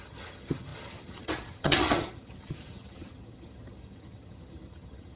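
Plastic dough scraper cutting through dough and tapping on a silicone baking mat: a few soft taps about a second apart, with a brief scraping rustle about one and a half seconds in.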